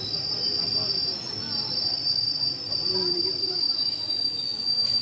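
Steel wheels of a slow-moving passenger train squealing against the rails: a loud, steady high-pitched squeal with a weaker second tone just below it, over a low rumble.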